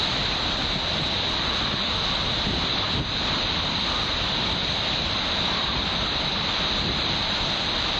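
Hurricane-force wind and wind-driven rain in the eyewall of a Category 3 hurricane, a loud, steady rush.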